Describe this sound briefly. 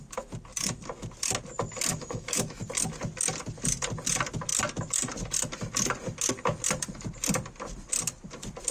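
Ratchet wrench clicking in quick runs as a bolt is turned.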